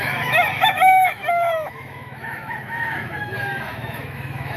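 A gamecock crowing close by: one loud multi-part crow from about half a second to two seconds in, over a steady low hum, with fainter crowing from other roosters after it.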